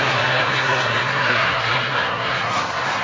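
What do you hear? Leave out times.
A bilevel commuter train passing, its diesel locomotive giving a steady low engine drone that grows louder as the locomotive goes by, with clicking wheel and rail noise.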